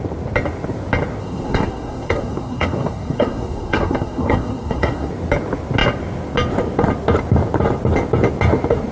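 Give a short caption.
A chrome basin waste being fitted and hand-tightened into a ceramic wash basin.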